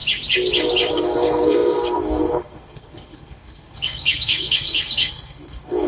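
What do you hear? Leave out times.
Songbirds singing.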